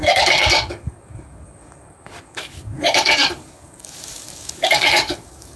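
Heavily pregnant Nigerian Dwarf doe bleating loudly three times during labor, each call about half a second long.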